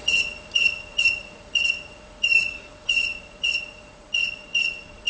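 A train of short high-pitched chirps, about two or three a second at uneven spacing, each dipping slightly in pitch as it starts, over a faint steady hum.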